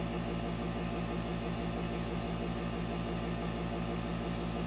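Airbrush compressor motor running steadily, an even low hum with a fast, fine throb.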